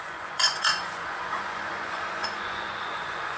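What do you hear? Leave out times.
Hands kneading semolina-and-flour dough in a ceramic bowl, with four sharp clinks against the bowl.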